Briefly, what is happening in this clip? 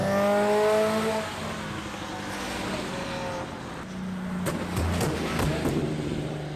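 Cars pulling away hard one after another on a wet road, each engine revving up in rising sweeps as it passes.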